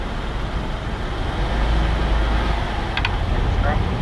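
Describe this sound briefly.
Car engine running as the car creeps forward, heard from outside the car.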